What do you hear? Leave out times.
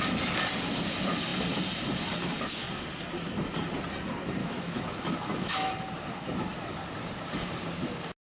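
A British Railways class 03 diesel shunter hauling a train of vintage carriages past at low speed: the engine running under load and the coach wheels clicking over the rail joints.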